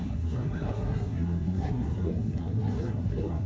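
Many passengers' voices crying out and calling over one another inside an airliner cabin, over a loud, steady low rumble of cabin noise.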